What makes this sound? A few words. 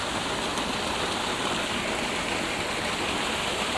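running water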